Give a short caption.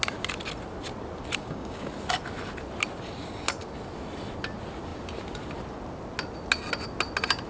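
Tent pole sections clicking and clinking together as the pole is assembled and handled. The clicks come irregularly and are sharp, and a few ring briefly.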